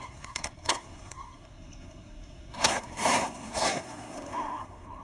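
Arrma Outcast 6S RC truck driving in short bursts of throttle, its drivetrain running rough with clicks, loudest about 3 to 4 seconds in. The clicking comes from a broken planetary gear in the center differential.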